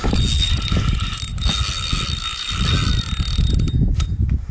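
Spinning reel being cranked close up, its gears giving a steady whine, while reeling in a hooked sharptooth catfish under load.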